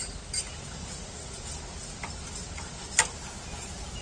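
A few faint metallic clicks and ticks of a steel feeler gauge blade sliding between the rocker arm and the exhaust valve stem of a Kohler SV725 engine, checking the valve clearance.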